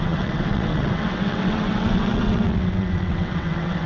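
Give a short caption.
Walkera QR X350 quadcopter's motors and propellers running in flight, heard from the onboard camera, with the pitch repeatedly rising and falling as the throttle changes.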